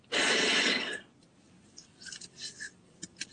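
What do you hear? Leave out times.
A man crying: a rough breath.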